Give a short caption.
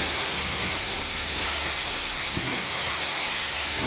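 Torrential rain in a windstorm: a steady, dense hiss of downpour with a low rumble underneath.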